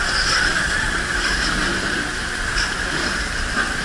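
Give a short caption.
Steady running noise of a commercial longline fishing boat under way: low engine rumble with water rushing along the hull.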